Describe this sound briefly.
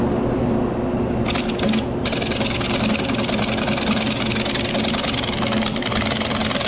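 Grizzly wood lathe running steadily at about 620 rpm while a gouge cuts a spalted, punky wood blank.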